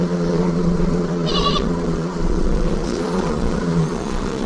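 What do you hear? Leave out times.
A honeybee colony buzzing steadily around an open hive box.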